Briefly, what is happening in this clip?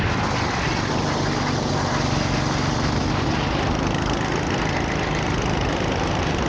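Racing kart engine running hard at race pace, its note rising and falling.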